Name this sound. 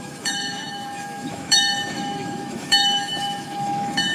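steam locomotive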